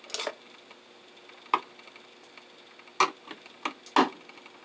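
Pliers clicking and tapping against a receptacle's screw terminal and wire as a wire loop is squeezed closed under the screw head: about six separate small clicks, with a sharper knock near the end.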